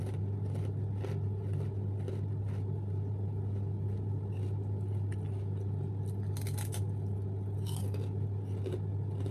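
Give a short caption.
Chewing and crunching on Want Want rice crackers, with a few sharper crisp bites standing out at intervals, over a steady low hum.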